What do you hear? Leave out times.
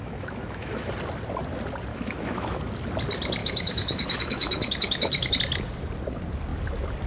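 Guanaco alarm calls.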